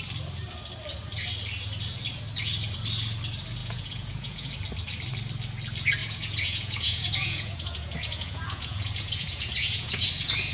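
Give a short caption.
Outdoor chorus of birds chirping and insects trilling, a dense stream of short high chirps with no let-up.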